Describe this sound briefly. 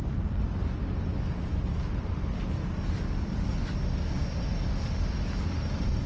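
A steady, loud low rumble of outdoor noise with no clear events in it.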